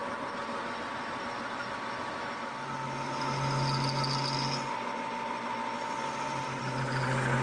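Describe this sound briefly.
A couple of clicks.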